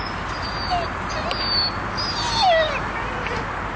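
A dog gives one short falling whine about two and a half seconds in, over a steady background hiss. A few faint, thin, high notes sound earlier.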